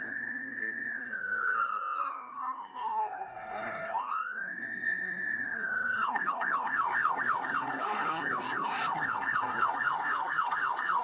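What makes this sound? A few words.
fire engine siren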